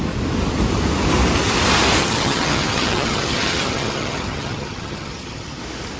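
Ocean wave surging into a narrow rock inlet and churning over the rocks as white foam: a rush of surf that swells about half a second in and slowly dies away.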